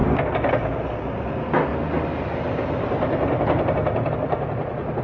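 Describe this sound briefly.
Heavy diesel machinery and dump trucks running in a steady low rumble.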